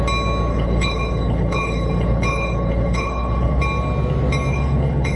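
Locomotive bell ringing steadily, about two strokes a second, over a steady low rumble of locomotive machinery.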